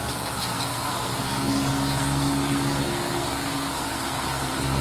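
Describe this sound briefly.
Water pouring through a river floodgate: a steady rushing hiss.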